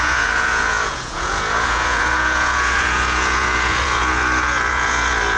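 Lada Niva's engine held at high revs while its chained wheels spin in snow, the car stuck and going nowhere. The revs sag briefly about a second in, then climb back up.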